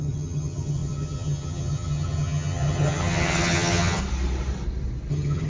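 Car engine and road rumble heard from inside the cabin while driving, with a louder rush swelling up about halfway through and dropping away shortly before the end.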